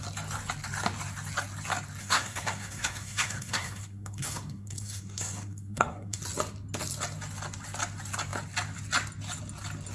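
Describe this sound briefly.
Steel spoon stirring thick ragi cake batter in a stainless steel bowl: repeated wet scraping and clicks of the spoon against the metal sides, over a steady low hum.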